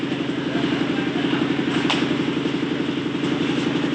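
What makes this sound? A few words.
engine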